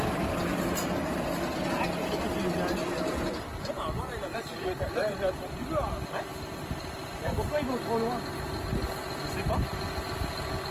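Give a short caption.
A new tractor-driven baler running, its mechanism turning with a loud, steady mechanical sound.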